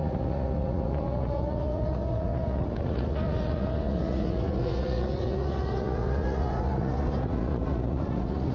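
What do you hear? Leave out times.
Honda CBR900RR's inline-four engine under hard riding. Its pitch climbs and drops again several times as it accelerates and shifts, over heavy wind rush on the bike-mounted microphone.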